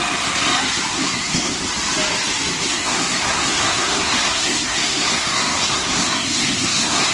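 Steady hissing of milking parlour equipment, with faint wavering higher tones over it.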